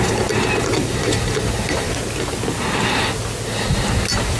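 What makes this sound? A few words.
hardware handling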